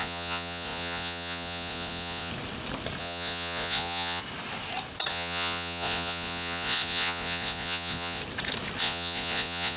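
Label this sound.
hiss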